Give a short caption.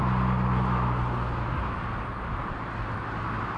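Boeing 777-300ER jet engines running steadily at low taxi power, a continuous jet hiss and rumble. Wind buffets the microphone.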